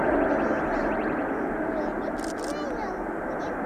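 Antonov An-124's four D-18T turbofan engines at takeoff power: a loud, steady jet roar as the freighter rolls down the runway toward liftoff.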